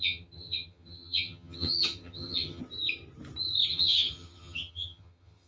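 Young chicken peeping over and over while it is held and handled: a series of short, falling chirps, about two a second. A couple of faint clicks are heard among them.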